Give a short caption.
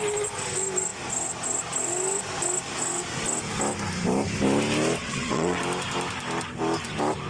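Car engine revved hard during a spinning display.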